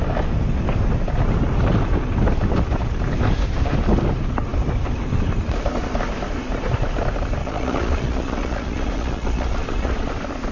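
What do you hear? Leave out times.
Wind rushing over the microphone while a mountain bike rides fast down a dirt forest trail, with the tyres rumbling and the bike knocking over bumps.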